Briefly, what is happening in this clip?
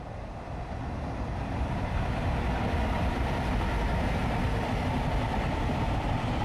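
Long container freight train running past.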